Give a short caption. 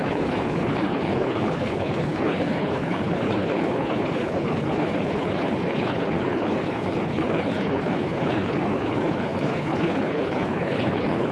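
Steady jet engine noise of a B-52 mothership in flight, carrying the X-15 aloft.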